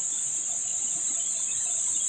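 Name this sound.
insects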